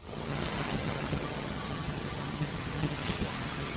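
Beach ambience: a steady rush of ocean surf and wind, fading in at the start, with irregular low thumps of wind buffeting the microphone.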